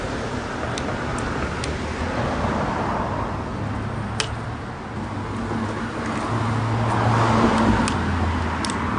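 Outdoor traffic noise: a steady wash of road sound that swells as a vehicle passes, about six and a half to eight and a half seconds in, with a few faint clicks.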